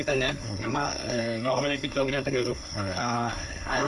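A man talking, with a steady high-pitched tone underneath.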